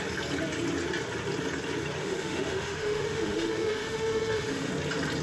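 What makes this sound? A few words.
water tap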